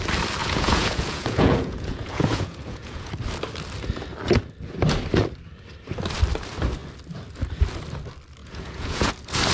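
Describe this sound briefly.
Belongings being rummaged through and moved about by hand: irregular knocks, thuds and clatter of objects being picked up and set down.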